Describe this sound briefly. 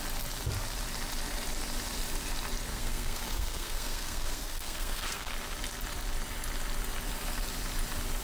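Breaded mashed-potato balls deep-frying in very hot oil in a stainless steel skillet: a steady, busy sizzle with scattered sharp crackles and pops.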